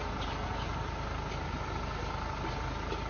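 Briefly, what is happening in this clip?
High-pressure gas wok burner running with a steady rumble and hum.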